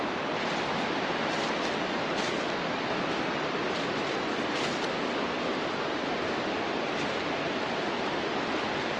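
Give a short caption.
Steady rushing of a stream: an even, unbroken hiss of running water.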